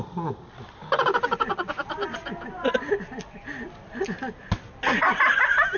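Children laughing and calling out, with one short, sharp slap about four and a half seconds in as a raw egg in a plastic bag is smacked against a boy's bare chest.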